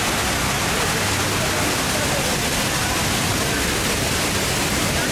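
Steady, even rush of water pouring down the walls of a 9/11 Memorial reflecting pool, with faint voices of the crowd around it.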